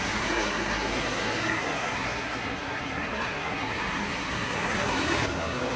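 Steady hum of road traffic, with no single vehicle or horn standing out. The background changes abruptly a little before five and a half seconds in.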